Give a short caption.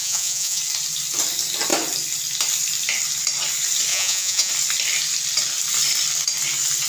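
Grated ginger, green chilli and cumin sizzling in hot oil in a steel kadhai, stirred with a metal spoon that scrapes and clicks against the pan.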